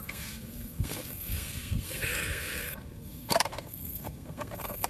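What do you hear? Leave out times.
Camping gear and packs being handled by hand: a run of small clicks, knocks and scrapes.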